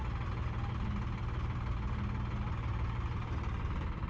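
Sonalika DI-745 III tractor's diesel engine running steadily at low speed.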